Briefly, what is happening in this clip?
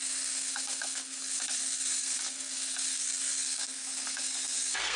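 Beef and soybean sprouts sizzling in a nonstick frying pan while a wooden spatula stirs and scrapes them.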